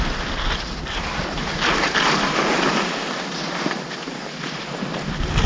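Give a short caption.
Edges hissing and scraping over packed snow while riding down a run, with wind rushing across the microphone.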